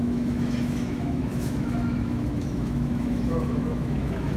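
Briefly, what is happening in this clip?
Steady low hum from a supermarket's open refrigerated display cases, one constant pitch under the general background noise of the store.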